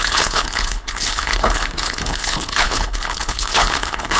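Foil trading-card pack (2019/20 Upper Deck SP Game Used hockey) crinkling and tearing in the hands as it is opened, a run of short crackles that grows louder near the end.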